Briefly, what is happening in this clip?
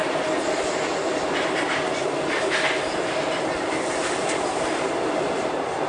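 Paris Métro train running, heard from inside the carriage: a loud, steady rumble and rattle with a steady whine held throughout.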